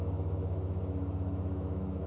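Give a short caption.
John Deere Z994R ZTrak zero-turn mower's diesel engine running steadily at working speed while it mows grass, a constant even drone throughout.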